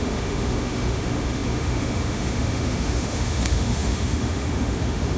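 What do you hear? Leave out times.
Steady mechanical hum of commercial kitchen exhaust hood fans.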